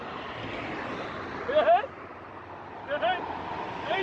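A car passing on the street, a steady rush of engine and tyre noise that drops away about halfway through, with short exclamations from a man over it.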